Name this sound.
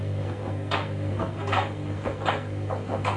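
washing machine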